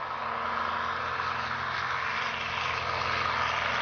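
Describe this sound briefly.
Douglas DC-3's two Pratt & Whitney R-1830 radial engines and propellers at takeoff power through the takeoff roll and lift-off, growing steadily louder as the plane comes closer.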